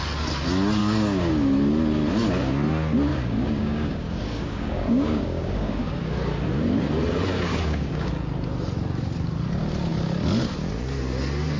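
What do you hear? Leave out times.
Enduro dirt bike engine revving up and down over and over as it is ridden hard, with scattered knocks and clatter.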